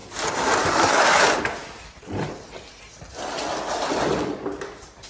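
Plastic oil drain pan scraping across a concrete floor as it is pulled out from under the car, in two long scrapes, with a sharp knock about four and a half seconds in.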